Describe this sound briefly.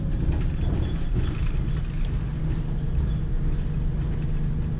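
Inside a Mercedes-Benz city bus under way: the engine's steady low drone, rising and falling a little with speed, with occasional rattles and knocks from the cabin fittings.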